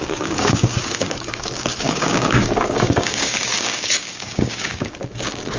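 Black plastic packaging film being pulled, torn and crumpled off a boxed laptop: a continuous crinkling rustle full of sharp crackles.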